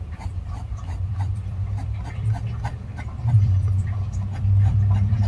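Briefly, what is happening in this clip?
Derwent Drawing Pencil scratching over drawing paper in quick short shading strokes.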